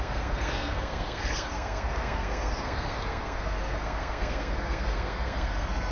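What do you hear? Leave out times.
Outdoor park ambience.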